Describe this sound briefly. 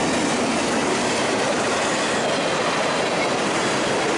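Double-stack intermodal well cars rolling past close by: a steady, loud rush of steel wheels on rail with clickety-clack over the joints and thin, wavering wheel squeal above it.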